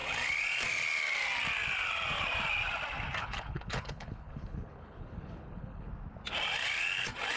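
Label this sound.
impact wrench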